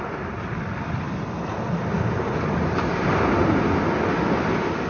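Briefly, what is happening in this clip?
Sea waves breaking and washing up a shingle beach of pebbles, the surf swelling and falling back in four surges.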